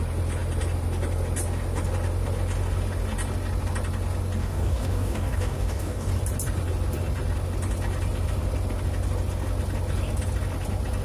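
Steady low rumble of a moving vehicle's engine and road noise, heard from on board, with scattered small clicks and rattles.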